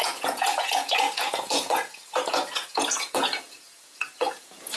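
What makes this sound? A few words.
pouring water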